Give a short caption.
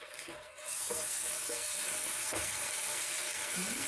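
Chopped onion, spring onion, capsicum and green chilli sizzling in oil in a frying pan while a wooden spatula stirs them.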